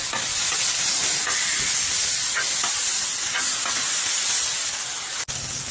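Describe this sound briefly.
Food frying on a Blackstone flat-top griddle.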